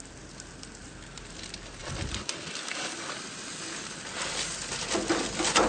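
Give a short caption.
Fish fillets sizzling and crackling on aluminium foil on a hot grill, with the foil crinkling and a metal spatula scraping under a fillet.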